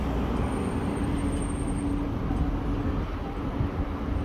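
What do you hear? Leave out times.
Street traffic noise with a Solaris Trollino 18 articulated trolleybus driving by.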